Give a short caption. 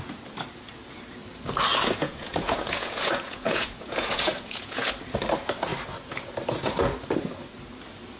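Plastic shrink wrap and foil card packs crinkling and tearing in irregular bursts, with a few sharp clicks, as a hobby box of baseball cards is unwrapped and its foil packs are taken out.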